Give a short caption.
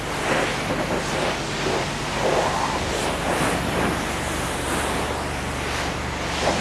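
Pressure washer spraying water onto a car's body, a steady hiss that swells and fades as the spray sweeps over the panels, with a steady low hum underneath. The car is being pre-rinsed to cool its sun-heated paint.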